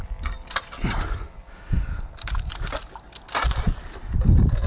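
Irregular clicks, knocks and scrapes of a long-handled landing net being picked up and handled on a concrete seawall, over a low rumble of wind on the microphone that swells near the end.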